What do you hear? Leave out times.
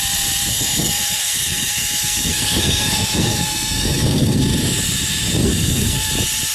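Zipline trolley pulleys running along the steel cable: a steady whine that slowly falls in pitch as the rider loses speed, over a rushing hiss.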